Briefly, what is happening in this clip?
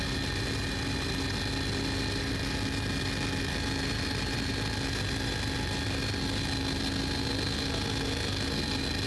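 Helicopter engine and rotor running steadily in flight, heard from inside the cabin: a loud, constant drone with a steady high whine on top.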